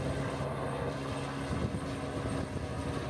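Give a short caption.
Helicopter in flight, its engine and rotor running steadily with a thin high whine above.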